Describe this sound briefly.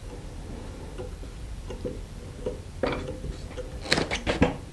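Irregular knocks, rubs and clicks of a screen-printing screen and its frame being shifted by hand on the press while the screen is lined up in register.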